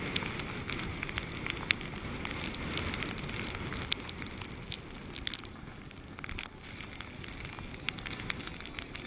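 A board sliding and scraping over snow, heard from a camera riding along the run, with wind rumbling on the microphone and scattered sharp clicks.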